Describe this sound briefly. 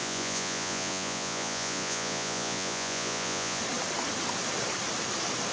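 Shallow rocky stream running steadily, an even rushing wash of water.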